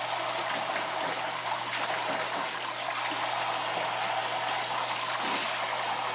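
Kitchen tap running steadily into a sink, with a faint low hum underneath and a few light clicks.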